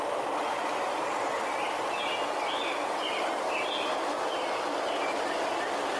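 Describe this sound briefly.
Steady rolling noise of a long G-scale model freight train passing close by.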